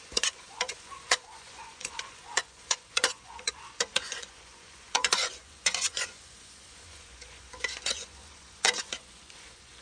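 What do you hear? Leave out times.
Metal spoon stirring food sautéing in a stainless steel pot: frequent clinks and scrapes of the spoon against the pot over a steady sizzle of frying.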